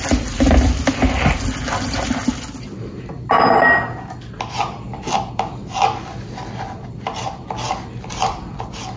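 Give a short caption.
Kitchen food-prep sounds: bowls and utensils knocking and scraping.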